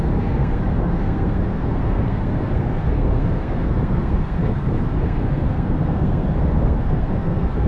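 Steady wind rushing over the microphone of a camera riding along on a bicycle, a dense low rumble that never lets up.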